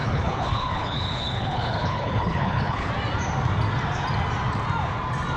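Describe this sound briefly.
Volleyball hall sound: balls being struck and bouncing on the court floor in repeated sharp hits, sneakers squeaking, and a steady mix of players' and spectators' voices, all echoing in a large hall.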